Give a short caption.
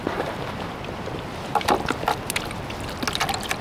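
Oxtail stew poured out of a cast-iron Afghan kazan into a carved wooden platter: chunks of meat and broth plopping and sloshing in.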